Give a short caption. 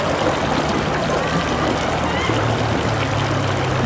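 Vegetables sizzling and bubbling in a metal pan over a wood fire.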